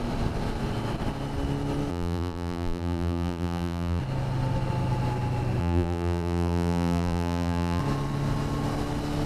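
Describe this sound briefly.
Triumph Trident 660 three-cylinder engine running on the move, heard from the rider's seat with wind noise.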